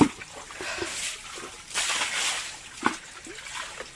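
Shallow muddy water splashing and sloshing as hands grope for fish in a drained ditch and a plastic bucket is handled. A sharp knock comes just after the start, the loudest sound, and a smaller one about two and a half seconds in.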